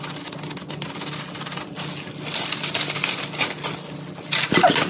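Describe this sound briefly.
Gloved hands squishing and shaping a shrimp mixture in a stainless steel bowl, with a few clicks against the bowl.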